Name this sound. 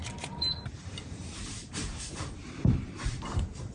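cutlery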